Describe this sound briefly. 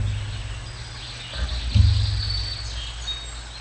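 Small songbirds chirping faintly at a seed feeder over a low rumble broken by three sudden thumps.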